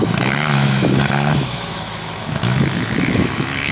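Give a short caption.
Off-road buggy engine, an ALP 800, revving up and down again and again as the buggy drives over grass and climbs and descends a bank.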